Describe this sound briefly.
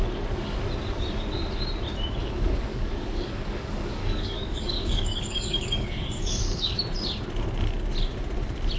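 Steady low rumble of wind and road noise picked up on a bicycle-mounted action camera, with songbirds chirping overhead.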